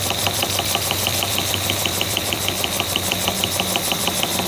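1921 Empire B-30 toy steam engine running under steam: its single-acting cylinder chuffs in a fast, even rhythm of about six beats a second over a steady hiss.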